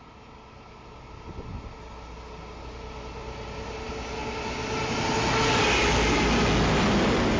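Freight train approaching and passing close by: the locomotive's running noise, with a steady hum, grows louder and peaks about five and a half seconds in as it goes by, then the goods wagons roll past.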